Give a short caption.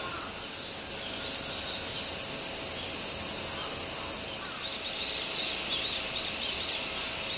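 Steady high-pitched chorus of cicadas.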